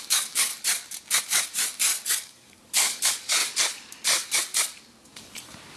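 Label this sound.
hairspray can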